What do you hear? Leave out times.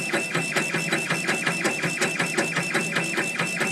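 Mini laser engraving machine running a job.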